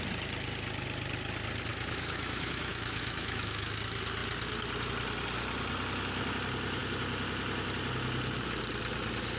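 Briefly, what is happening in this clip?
Al-Ghazi Ghazi tractor's diesel engine running steadily under load as it pushes soil with a front dozer blade.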